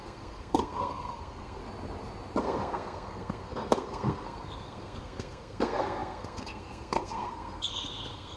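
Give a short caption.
Tennis ball struck by rackets and bouncing on a hard indoor court during a rally: a string of sharp pops and thuds at uneven intervals, each with a short echo, along with a few short high squeaks.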